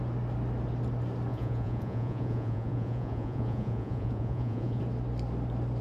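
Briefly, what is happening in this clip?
Steady low mechanical hum from a running machine.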